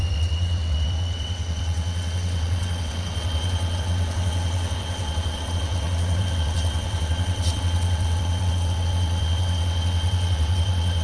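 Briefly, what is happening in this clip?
Wheeling & Lake Erie #6982's diesel locomotive engine revved up under load as it shoves a cut of cars.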